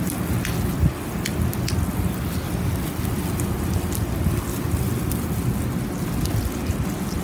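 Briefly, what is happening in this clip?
Garden hose spraying a stream of water onto artificial turf: a steady, soft splashing.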